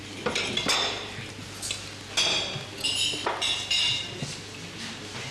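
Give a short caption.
Plates and cutlery clinking as dishes of food are set down on a restaurant table: about five separate sharp clinks, some ringing briefly.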